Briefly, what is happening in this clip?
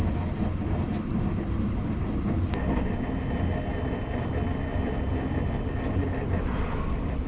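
Running noise of an electric limited express train heard inside the passenger carriage.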